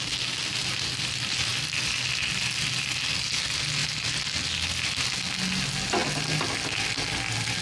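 Green chickpea fritters sizzling in mustard oil on a tawa griddle, a steady crackling hiss, with one brief knock about six seconds in.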